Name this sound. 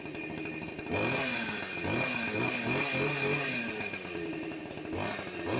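chainsaw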